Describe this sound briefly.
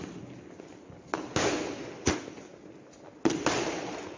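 Aerial fireworks bursting: about six sharp bangs at uneven intervals, each trailing off in an echo.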